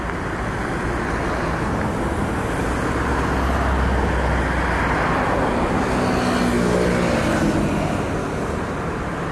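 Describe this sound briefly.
Steady road traffic noise from many cars running along a multi-lane city boulevard.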